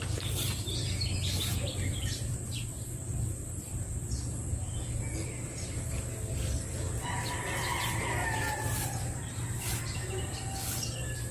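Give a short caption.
Rural outdoor background.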